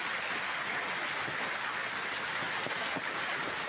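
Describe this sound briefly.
Heavy hail pelting the road, parked vehicles and stall roofs: a steady, dense, unbroken hiss of countless small impacts.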